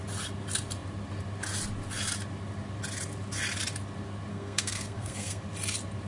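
A kitchen knife slicing a red bell pepper held in the hand: a series of about ten short, crisp cuts, irregularly spaced, over a steady low hum.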